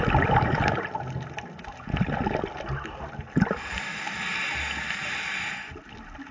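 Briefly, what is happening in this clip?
Underwater sound through a camera housing: a diver's breathing.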